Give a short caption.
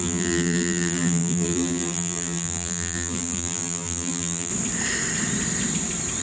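Steady high-pitched insect chorus of crickets.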